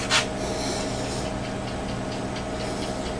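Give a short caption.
Plastic action figures being handled and posed: a few light clicks, taps and brief rubbing noises, over a steady electrical hum.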